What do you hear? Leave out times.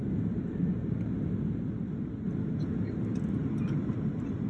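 Jet airliner cabin noise: a steady low rumble of the engines and airflow heard from inside the cabin while the plane is moving.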